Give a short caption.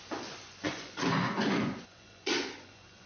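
Knocks and clatter of a plastic blender jar being carried and set onto its motor base.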